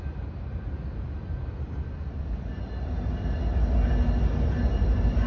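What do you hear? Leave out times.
Approaching Amtrak California Zephyr passenger train with diesel locomotives.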